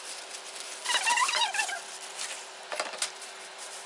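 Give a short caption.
Plastic bags and clear plastic wrapping rustling and crinkling as they are handled.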